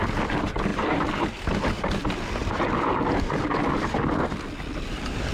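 Wind noise on an action-camera microphone, with a mountain bike rattling and clattering over rough dirt trail in many short knocks.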